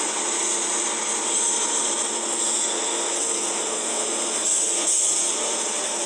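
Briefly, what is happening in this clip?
Freight train of tank cars rolling past close by, a steady noise of steel wheels on rail.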